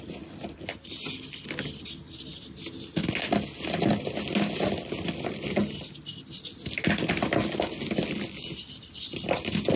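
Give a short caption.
Hands crushing dry, crunchy reformed powder blocks: crisp, irregular crunching and crackling as the blocks break apart, with the soft rustle of crumbs and powder falling through the fingers.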